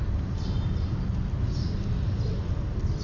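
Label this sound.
kitten eating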